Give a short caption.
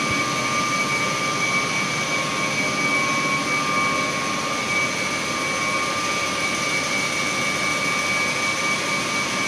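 Ammonia refrigeration compressor running steadily: an even machine rush with two steady high-pitched tones whining through it.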